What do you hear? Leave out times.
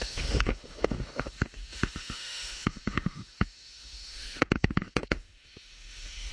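Handling noise from a camera in a waterproof case moving against a plastic kayak: irregular knocks, clicks and scrapes over a low, muffled rumble.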